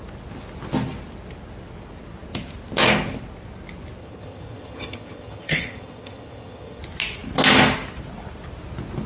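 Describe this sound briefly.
Scattered small clicks, taps and rustles from hands working thread around the nails of a string-art board and handling a plastic disposable lighter.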